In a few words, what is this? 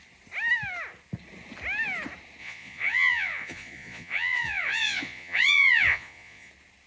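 kitten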